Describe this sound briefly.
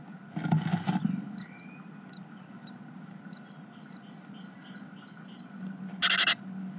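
Steady low hum inside a great tit nest box, with the adult great tit shuffling in the nest.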